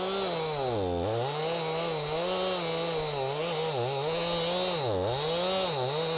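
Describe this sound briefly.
Two-stroke chainsaw running under load as it cuts low through a dead maple's trunk. The engine's pitch keeps dipping as the chain bites into the wood and picking back up, without a pause.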